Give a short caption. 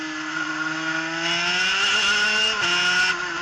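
Superkart's two-stroke engine running at high revs, around 10,000 rpm, at a steady pace.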